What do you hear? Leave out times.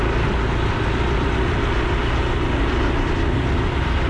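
Honda Super Cub C125's air-cooled single-cylinder four-stroke engine running steadily while the motorcycle is ridden along the road.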